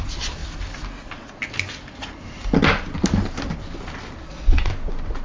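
Pens scratching on paper and small knocks on a tabletop as people draw, with one sharper, louder short sound about two and a half seconds in and a dull thump near the end.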